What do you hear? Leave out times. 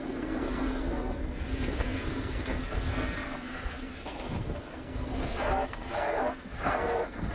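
Trek Slash mountain bike riding downhill on dirt trail: wind rushing over the camera microphone, tyres rolling and rattling over dirt and small rocks with frequent jolts, over a steady hum.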